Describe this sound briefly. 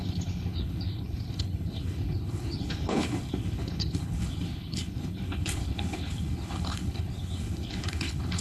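Pages of a large paperback picture book being turned and flapped.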